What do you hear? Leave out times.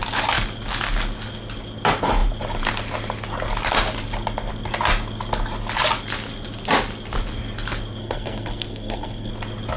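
Clear cellophane wrap being torn and crinkled off boxed Panini Spectra football card packs: a run of irregular sharp crackles and rips.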